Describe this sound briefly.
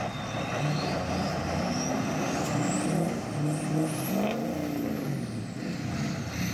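Truck engines working hard under load as a Ford Super Duty 4x4 pickup tows a stuck semi tractor out of mud.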